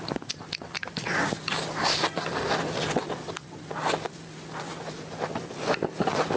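Close-up eating sounds from a person biting and chewing a coconut-flake-coated ice cream bar: many wet mouth clicks and smacks. Near the middle she sucks the last ice cream off the wooden stick.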